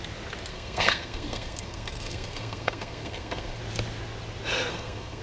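Small flathead screwdriver scraping and clicking against the airbag retaining clip behind a Holden Commodore steering wheel: scattered faint metal clicks, with two short rasping scrapes, one about half a second in and one near the end. The clip is stubborn and has not yet released.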